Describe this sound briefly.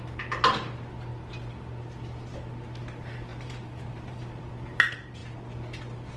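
Kitchenware being handled at a coffee maker: a few clicks and clatters.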